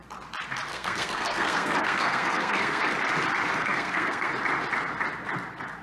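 Audience applauding: a few scattered claps build within a second or two into full applause, which holds for a few seconds and then dies away near the end.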